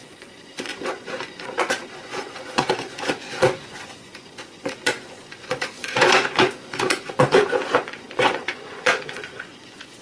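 Hard plastic parts of a car instrument cluster clicking and knocking as its circuit board is worked out of the plastic housing by hand. Scattered clicks come every second or so, with a busier run of them about five and a half to seven seconds in.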